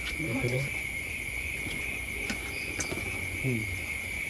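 Night insects trilling steadily in one high, unbroken tone, with a few light clicks of stones being handled.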